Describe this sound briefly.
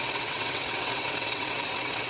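Home-built cork lathe running steadily, a motor whir with fine sandpaper held against the spinning cork rod handle.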